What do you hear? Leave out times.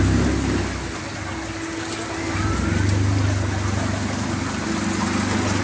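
A vehicle's engine running as it moves slowly through deep floodwater.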